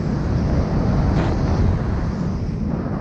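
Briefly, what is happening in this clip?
Wind rushing and buffeting over a body-mounted action camera's microphone in fast speed-riding flight, a loud rumbling hiss.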